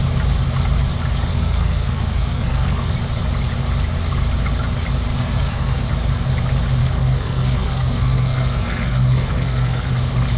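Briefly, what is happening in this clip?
Steady trickling and running water of a koi pond, over a continuous low rumble.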